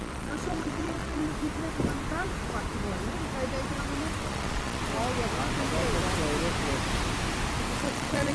laaksum: wäldchen - the city, the country & me: copse
wind blowing through the trees, voices
the city, the country & me: july 2, 2011
Warns, The Netherlands